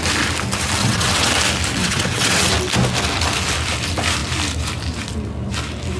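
A plastic bag crinkling as it is handled, with a sharp click about three seconds in. Under it is the fizz of a freshly poured carbonated drink's foam settling in a plastic cup.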